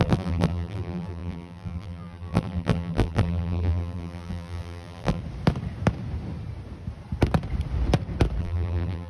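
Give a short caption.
Fireworks display: many sharp bangs and crackles from bursting aerial shells, coming in volleys, over a continuous low rumble.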